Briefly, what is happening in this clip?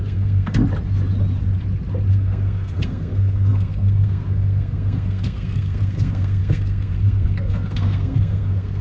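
Boat engine running steadily with a low drone, with frequent short knocks and clicks over it.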